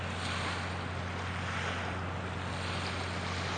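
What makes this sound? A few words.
waves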